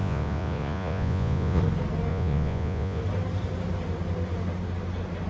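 A metal lathe running steadily, its motor giving a constant low hum over a broad machining noise.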